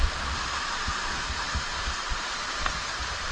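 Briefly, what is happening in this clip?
Fast-flowing river water rushing steadily.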